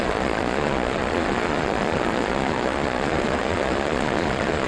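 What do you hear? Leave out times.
Shallow river riffle.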